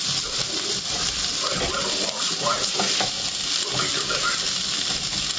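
Steaks coated in mayonnaise frying in a pan on the stove, sizzling steadily.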